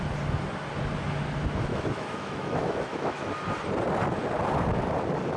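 Jet airliner engines running at taxi power close by: a steady rumble and rush that grows a little louder in the second half.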